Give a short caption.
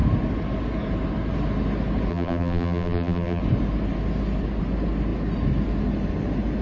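Intermodal container freight train passing: a long, steady rumble and clatter of loaded container wagons rolling over the rails.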